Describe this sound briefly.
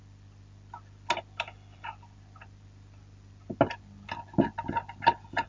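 Scattered light clicks and taps of small plastic and metal parts being handled and fitted as the plastic housing of a vintage Mitsubishi hand-cranked pencil sharpener is put back together with a small coil spring and a screw.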